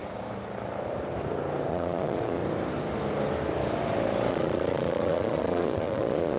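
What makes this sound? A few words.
helicopter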